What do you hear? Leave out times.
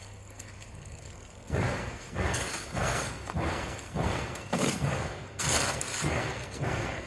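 Shovel scooping crushed stone and gravel, stroke after stroke: the blade crunching into the pile and the stones rattling as they are tipped into a wheelbarrow.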